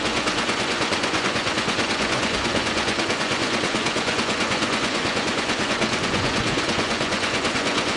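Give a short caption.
Toko 810 small offset printing press running at speed, a fast, steady mechanical clatter as it feeds and prints sheet after sheet.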